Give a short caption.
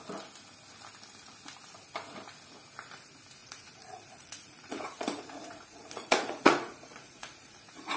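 A metal spoon clinking and scraping against steel and iron cooking pans during stirring.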